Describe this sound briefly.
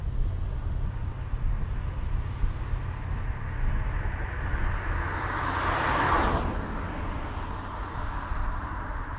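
BMW 320i (F30) with its turbocharged four-cylinder engine passing by.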